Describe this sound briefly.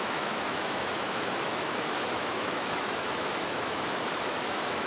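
The Breitach river rushing over boulders in white-water rapids.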